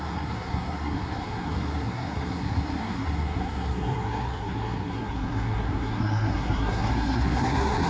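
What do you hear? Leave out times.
A train passing through a station.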